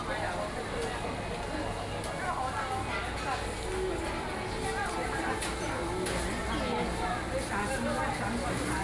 Lane, Zhōngzhèng Rd, New Taipei City - Traditional markets